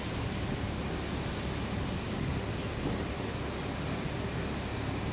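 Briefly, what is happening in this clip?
Steady rumble and hiss of road traffic, with no distinct events.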